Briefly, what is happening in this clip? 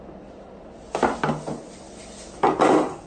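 Vakuen plastic vacuum storage containers clacking and knocking on a countertop as they are set down and stacked, in short bursts of clatter with pauses between.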